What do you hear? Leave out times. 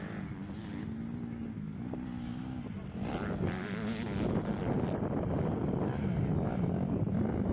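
Motocross dirt bike engines running on the track, their pitch rising and falling with the throttle.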